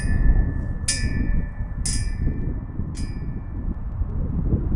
Soundscapes > Nature
tetherball chain blowing in the wind
DR05X, field, tascam